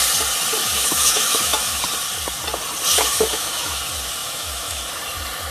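Sliced red onions sizzling as they fry in oil in an aluminium pot, stirred with a wooden spatula. The sizzle is steady, with a couple of louder stirring strokes about one and three seconds in.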